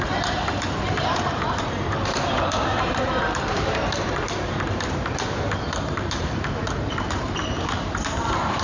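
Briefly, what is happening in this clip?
Table tennis drill rally.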